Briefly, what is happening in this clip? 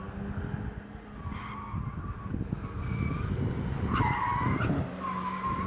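Volkswagen GTI's turbocharged four-cylinder engine revving up and down as the car is driven hard through an autocross course, with the tyres squealing in many short chirps through the turns.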